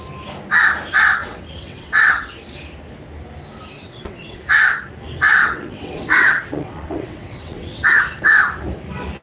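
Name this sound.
crow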